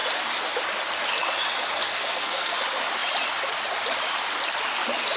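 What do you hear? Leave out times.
Nature-sound recording of a flowing stream, a steady rush of water.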